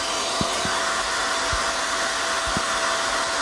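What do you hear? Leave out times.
Vacuum cleaner running with a steady motor whine while its bare hose end sucks up a pile of sand, glitter, plastic beads and coins from carpet, debris crackling and rattling up the hose.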